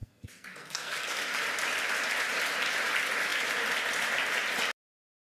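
Audience applause: a few scattered claps, then full applause from about half a second in, cut off abruptly near the end.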